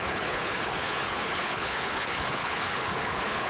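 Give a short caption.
Sea waves breaking and washing up a sandy beach: a steady rush of surf that swells gently in loudness.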